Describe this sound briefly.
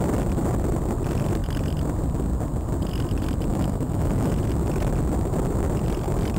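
Loud, steady rush of wind on the onboard camera's microphone as the Multiplex Cularis RC glider flies.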